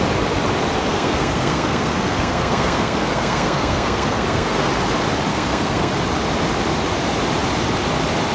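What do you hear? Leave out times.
Guadiana river in heavy flood rushing steadily past the bridge piers, an even, unbroken rush of water with no lulls.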